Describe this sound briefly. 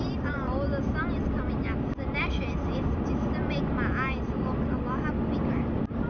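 Steady low road and engine rumble heard inside the cabin of a moving car. A voice is heard at moments over it.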